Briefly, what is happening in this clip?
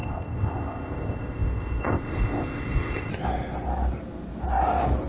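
Mustool MT11 pocket multimeter beeping in non-contact voltage mode: three short high-pitched beeps.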